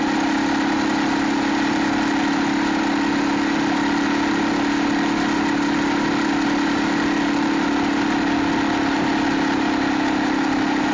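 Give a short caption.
A 2024 Phatmoto Rover motorized bicycle's small 79cc four-stroke gas engine running steadily at cruising speed, holding one even note throughout.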